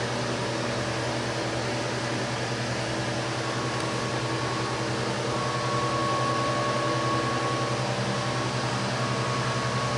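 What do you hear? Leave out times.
A steady mechanical whir with a constant hum, unchanging throughout.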